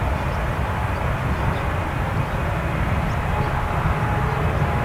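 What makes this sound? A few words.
jet airliner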